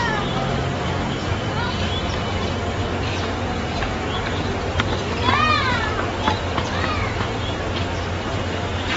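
A few short animal calls, each rising and then falling in pitch: one at the start, two close together about five and a half seconds in and another a second later, over a faint steady low hum.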